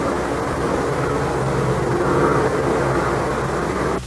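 Steady hiss with a low hum underneath and no distinct sounds: the background noise of an old 16mm film soundtrack.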